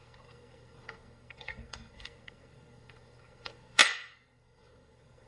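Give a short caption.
Small plastic clicks and taps from handling the Dyson V11 vacuum's wand and cleaner head.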